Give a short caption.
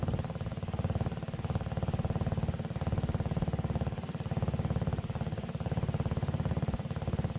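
Boat engine running steadily at a constant speed, with a low rumble beneath it.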